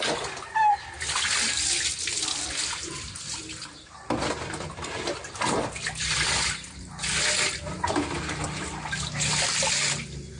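Water poured from a jug over a cat in a wire cage, splashing through the bars onto the cat and the floor in several pours with short gaps between them.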